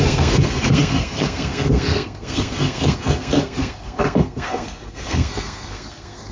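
Soft fabric rustling and scuffing, a run of short scrapes about every half second, as a cat paws and burrows into soft bedding. The scrapes fade out near the end.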